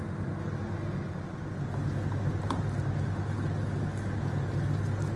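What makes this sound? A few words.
hand mixing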